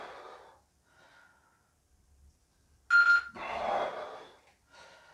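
A man breathing hard with exertion while doing dive-bomber push-ups: three or four heavy breaths through the mouth and nose. The loudest, about three seconds in, opens with a short high whistling note.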